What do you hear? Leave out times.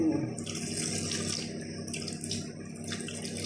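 Soy sauce poured from a bottle into a pot of chicken and broth.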